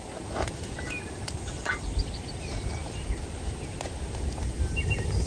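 Wood fire of split kindling crackling, with a few sharp pops spread through the moment, over a low rumble of wind on the microphone. Small birds chirp faintly now and then.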